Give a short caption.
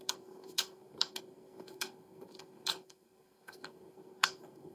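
Small kitchen knife slicing a turkey sausage into rounds on a plastic cutting board.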